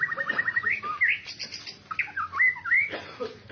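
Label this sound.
shama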